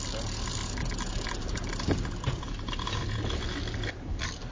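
Yamaha outboard motor running with the boat under way, over wind and water noise, with a spinning reel's gears and drag ticking during the fight with a hooked tuna.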